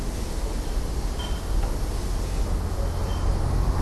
Behind Hart Street, Edinburgh, Edinburgh, UK - Watering the gardens behind the house where Catherine Hogarth was born
This is the sound of a small, green enclave behind the houses of Hart Street. The land is bordered on all sides by tall, Georgian buildings, and divided up into individual gardens. I was on the trail of Catherine Hogarth - the woman who later became Catherine Dickens when she married Charles Dickens - when I found this little patch of green. Catherine was born at 8 Hart Street but, as we learned from a knowledgeable resident, all the houses on the even numbered side of this street were joined together to form a hotel, then divided up again into private residencies, so "Number 8" no longer exists! In trying to hear where Catherine played or grew up as a young girl, the atmosphere of this small green patch and the general ambience of the street is the closest I may get.
22 March 2016